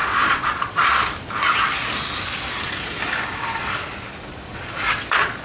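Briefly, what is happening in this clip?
Handling and scraping noises from a paper-covered board.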